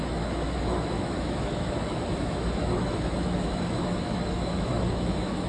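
TPE carpet back coating machine running: a steady mechanical din with a low hum, the carpet web feeding over its steel rollers.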